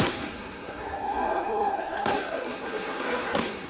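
Fireworks display: three sharp aerial shell bursts, one to two seconds apart, the first the loudest, with wavering, gliding tones sounding between the bangs.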